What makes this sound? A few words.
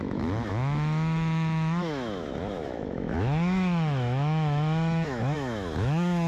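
chainsaw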